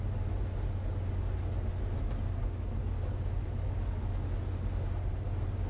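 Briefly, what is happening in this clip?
New Holland TR70 combine's gasoline V8 engine and threshing rotors running steadily while harvesting corn, heard from inside the cab as a constant low drone.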